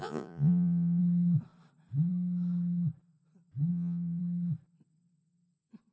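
Mobile phone vibrating on a hard floor: a low rattling buzz in pulses about a second long with short gaps, three full pulses after the tail of one already going, each dipping slightly in pitch as it stops. A short knock comes just after the start.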